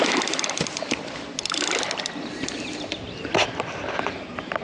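Spinning reel clicking rapidly while a hooked carp is played on the rod, in two spells: one at the start and one about two seconds in. A few single sharp knocks follow later.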